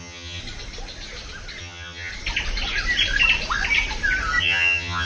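Forest birds chirping and calling, many short high notes overlapping; they start about two seconds in and come thick and fast.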